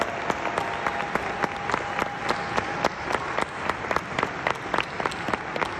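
Audience applauding, with one set of sharp, regular claps standing out at about three a second over the dense clapping of the crowd.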